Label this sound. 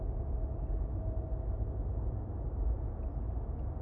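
background noise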